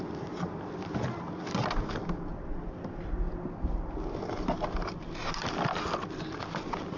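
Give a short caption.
Handling noises: a few sharp knocks and clatters as a hard-shell case is picked up and carried, over a steady low background noise.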